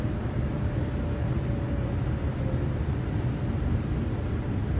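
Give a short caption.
Steady rumble of engines and rushing air inside the cabin of a Boeing 787-9 in flight, with a faint, slowly wavering tone above it.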